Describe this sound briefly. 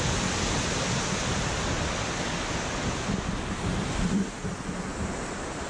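Steady rush of Wairere Falls' water pouring over the rocks at the lip, mixed with wind buffeting the microphone.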